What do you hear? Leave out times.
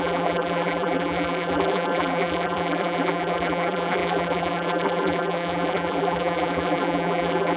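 Diesel locomotive running steadily as it rolls slowly along the track, heard from on board: a constant engine drone mixed with the rumble of wheels on rails.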